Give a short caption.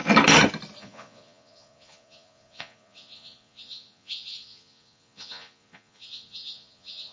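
A short clatter of small metal parts.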